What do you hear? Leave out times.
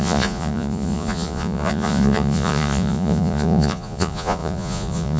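Camp gear being handled: a string of clicks, knocks and scrapes as a thin metal holder is hooked onto an aluminium folding camp table and gear is moved about in an SUV's cargo area.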